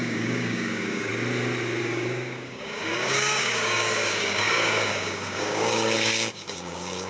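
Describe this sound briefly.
Engines of off-road rally 4x4s revving hard as several pass one after another, pitch rising under acceleration and dropping as they ease off. The sound cuts off suddenly between cars.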